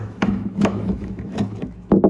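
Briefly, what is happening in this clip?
Hot Wheels monster truck toy packaging being torn open and handled: cardboard and plastic rustling and crackling, with many irregular clicks and knocks as the trucks are worked out of the pack.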